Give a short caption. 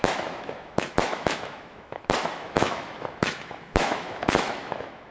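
Xplode 'Leider Geil' firework battery firing.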